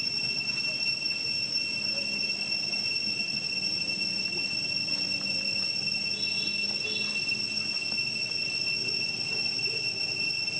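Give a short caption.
A steady high-pitched whine with overtones, unchanging throughout.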